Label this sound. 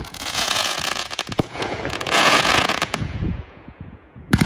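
fireworks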